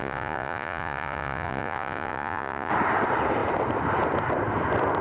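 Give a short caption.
Airbus A319-131's IAE V2500 turbofan engines running at taxi power as the jet taxis close by: a steady jet rumble.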